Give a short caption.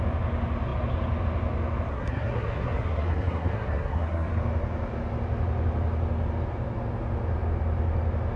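Diesel engines of a coast guard patrol vessel running, a steady low drone with a hum.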